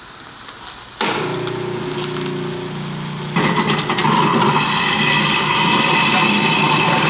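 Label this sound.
food processor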